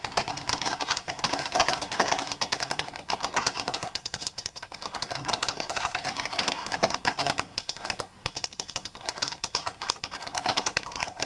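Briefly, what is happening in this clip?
Typing on a computer keyboard: a quick, steady stream of key clicks, broken by a few short pauses.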